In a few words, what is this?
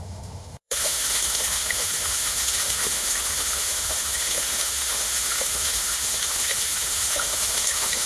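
waterfall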